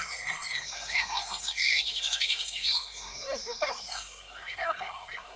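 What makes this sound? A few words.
park ambience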